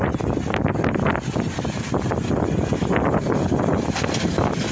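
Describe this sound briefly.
Wind blowing across the microphone, a loud, steady low rumble that flutters in level.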